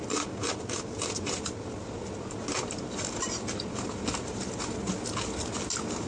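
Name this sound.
spoon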